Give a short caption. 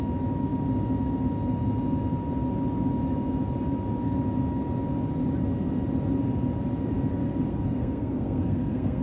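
Cabin noise of an Airbus A320neo (A320-251N) climbing just after takeoff: its CFM LEAP-1A engines run at climb power as a steady drone, with a steady hum and a thin, even whine on top.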